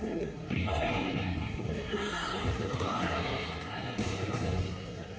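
Indistinct voices chattering in a large echoing hall, with low thuds and a couple of sharp knocks, one about half a second in and another past the middle.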